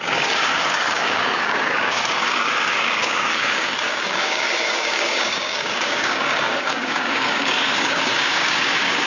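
Battery-powered motorised toy train switched on with a click, then its small motor and plastic gearbox whirring steadily as it runs along plastic track.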